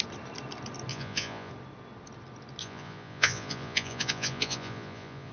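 Computer keyboard being typed on, faint key clicks in two short bursts, the first at the start and the second a little past the middle.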